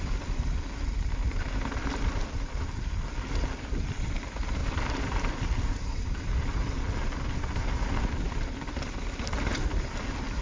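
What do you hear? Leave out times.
Mountain bike riding fast down a loose gravel-and-dirt trail: tyres rolling and crunching over stones, with heavy wind noise on the camera's microphone, a few sharp knocks and brief dips over bumps.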